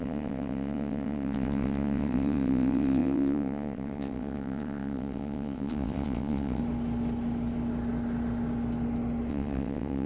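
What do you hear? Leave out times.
CAT 299D compact track loader's diesel engine running steadily, heard from inside the cab, with a strong steady hum and a few light clicks.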